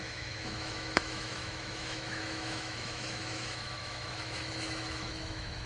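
Steady mechanical hum of a well pipe-pulling machine, its rubber-tyred drive wheels run by an electric motor as it feeds pipe back down the well. A single sharp click about a second in.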